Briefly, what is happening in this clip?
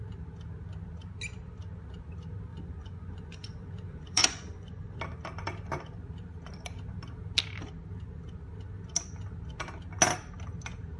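Glass test tubes clinking and tapping sharply, a dozen or so separate knocks, as they are handled and their liquid is poured from one tube into another. Under them runs the steady ticking of a Smiths stop clock.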